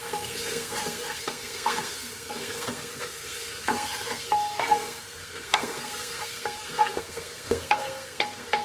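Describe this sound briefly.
Chopped tomatoes frying in oil and spices in an aluminium pressure cooker, sizzling steadily while a spatula stirs them. The spatula scrapes and knocks against the pot's metal sides over and over, with short ringing clinks.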